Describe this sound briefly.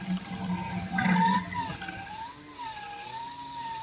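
Homemade mash stirrer's electric gear motor running under speed control with a steady whine.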